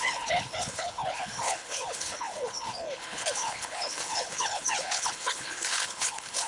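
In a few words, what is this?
puppy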